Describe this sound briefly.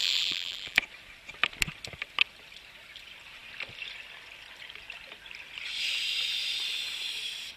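Scuba diver breathing through a regulator underwater.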